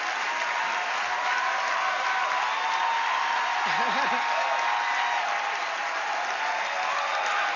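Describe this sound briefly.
A large audience applauding steadily, with a few voices calling out from the crowd.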